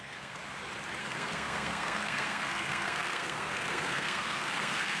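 Bachmann OO gauge Class 47 model diesel locomotive and its tank wagons running along the model railway track, a steady rushing rattle from the motor and wheels on the rails that grows louder over the first two seconds as the train approaches, then holds steady.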